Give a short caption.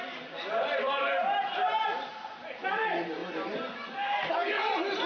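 Several voices shouting and calling over one another around a rugby match in open play.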